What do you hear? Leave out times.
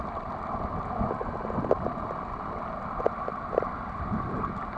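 Muffled underwater noise picked up by a camera submerged on a coral reef: a steady low rush of moving water, broken by scattered clicks and a few louder knocks.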